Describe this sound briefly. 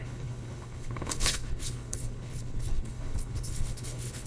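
Paper stickers being peeled up and pressed down by hand onto scrapbook paper.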